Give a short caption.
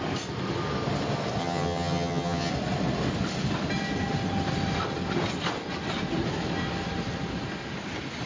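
A freight train of tank cars, covered hoppers and boxcars rolling past close by, with a steady rumble and clatter of wheels on the rails and a few brief high wheel squeals.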